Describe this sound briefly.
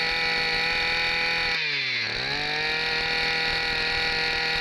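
Makita 25 cc two-stroke brush cutter engine running.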